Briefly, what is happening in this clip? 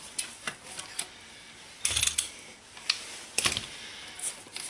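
Steel sprockets and spacers of an 11-speed 11-32 road cassette clinking and jangling as they are worked off a bicycle freehub by hand, in irregular clusters of sharp metallic clicks and rattles.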